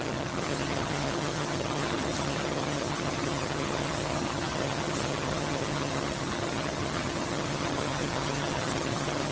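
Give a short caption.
Water pouring over a small two-tiered waterfall into a rocky river pool, a steady, even rush of falling water that does not change.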